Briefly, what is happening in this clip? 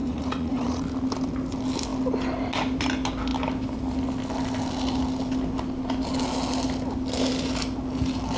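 Knife blade scraping and prying under a glued-down vinyl floor plank.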